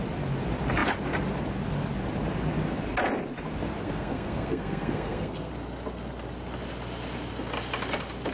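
Door sounds from an old film soundtrack: a few sharp clicks and knocks of a door latch and handle over a steady rushing noise. An abrupt cut about five seconds in brings a different background and a quick cluster of clicks.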